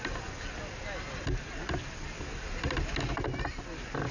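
People talking in an outdoor crowd over a low rumble, with a single sharp knock about one and a half seconds in.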